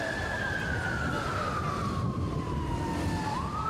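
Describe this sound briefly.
Police siren wailing.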